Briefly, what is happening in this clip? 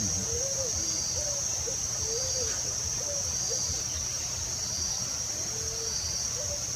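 Insect chorus.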